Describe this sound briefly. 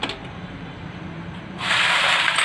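Metal hand tools and small engine parts clinking and knocking during work on a motorcycle engine, over a steady low hum.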